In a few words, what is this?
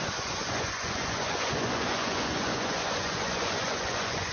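plasma cutter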